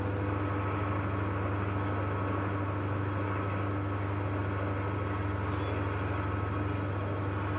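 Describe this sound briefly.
Brush-tufting machine for zigzag bristle brushes running steadily: a constant motor hum with a faint, regular ticking from the tufting mechanism.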